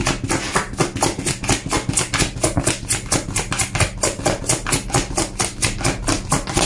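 A deck of tarot cards being overhand-shuffled by hand: quick, even card slaps at about five a second, stopping suddenly near the end.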